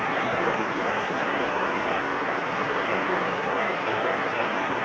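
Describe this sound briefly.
Whitewater rapids rushing: a steady, loud wash of churning river water.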